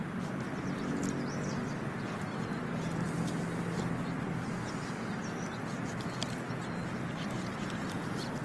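Alaskan malamute gnawing and chewing on a raw rabbit carcass, with scattered short crunching clicks from teeth on bone, over a steady hiss of outdoor background noise. A few faint high bird chirps.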